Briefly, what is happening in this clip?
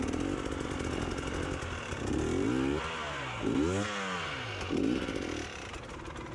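Enduro dirt bike engines revving up and down over and over.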